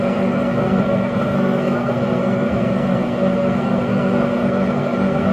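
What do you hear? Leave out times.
A steady machine hum with a few held low tones, unchanging throughout.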